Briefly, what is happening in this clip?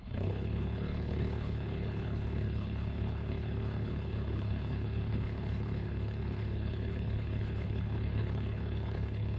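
Plow truck's engine running at a steady speed with a constant hum.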